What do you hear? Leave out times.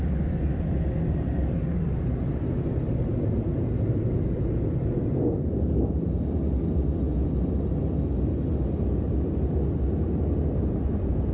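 The AUTEC in-bay car wash's gantry dryer blowers running, a steady, loud rush of air with a deep low hum, heard from inside the car.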